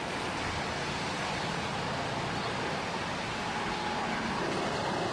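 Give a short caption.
Steady ambient background noise, a hiss with a low rumble and no distinct events.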